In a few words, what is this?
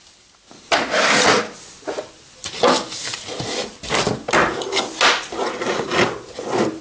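belt sanding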